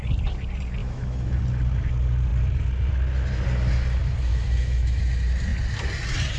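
Honda PCX scooter running at a steady road speed, a continuous low engine and road hum. A brief rushing hiss swells about six seconds in.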